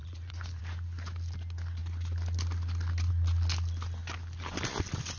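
A horse walking close by, its hooves stepping irregularly, over a steady low hum. A sharp, louder noise comes about four and a half seconds in.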